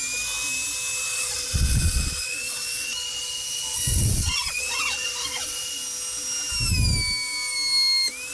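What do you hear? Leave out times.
A few knocks as the wooden jig is handled.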